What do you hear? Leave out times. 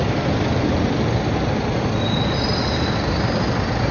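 Steady street traffic noise of city buses driving past close by.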